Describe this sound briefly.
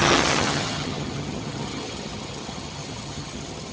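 Small ocean waves breaking on a sandy beach and washing up the shore.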